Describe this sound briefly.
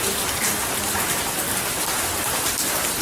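Steady rain falling, with many small, sharp drop ticks over an even hiss.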